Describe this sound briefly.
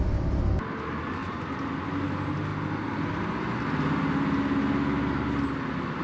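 Detroit Diesel Series 50 four-cylinder diesel engine of an Orion V transit bus, heard in several short recordings spliced together.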